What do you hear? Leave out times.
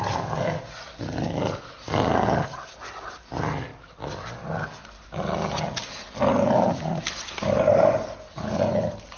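Great Danes growling playfully in short repeated bursts while tugging on a rope toy, with a couple of brief quieter pauses: play growling during tug of war, not aggression.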